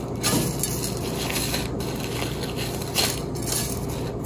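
Breadcrumbs being sprinkled and pressed by hand onto an egg-coated bread roll on a plate: soft rustling and crunching of crumbs, with a couple of slightly louder brushes about half a second in and again about three seconds in.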